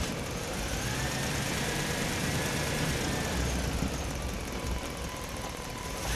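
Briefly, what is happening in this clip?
Small electric motor whining in two runs.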